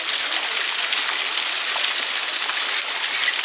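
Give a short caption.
Geyser spring water splashing and trickling steadily down over mineral-crusted rock terraces, with a couple of faint short chirps.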